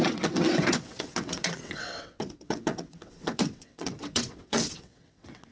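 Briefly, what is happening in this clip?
Fittings of a PVC window sash being worked with a tool turned in the empty handle socket.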